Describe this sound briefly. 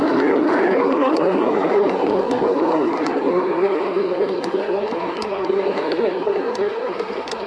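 Lionel 3-rail O gauge Santa Fe passenger train rolling past on the track.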